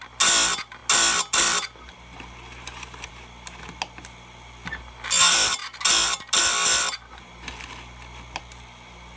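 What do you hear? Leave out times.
Power Fist bench-mounted chainsaw chain grinder: the motor hums steadily while the wheel is brought down onto a cutter in two or three short grinding passes.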